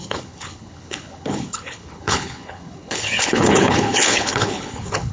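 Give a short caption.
Basketball bouncing on asphalt.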